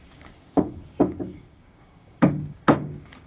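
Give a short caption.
Hammer blows fixing a steel butt hinge to a wooden door frame.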